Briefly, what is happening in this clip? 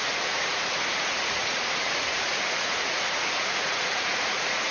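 Heavy rain pouring steadily onto a metal roof and running off its edge.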